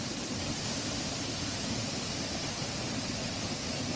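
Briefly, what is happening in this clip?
Waterfall plunging onto rocks and into its pool: a loud, steady rush of water.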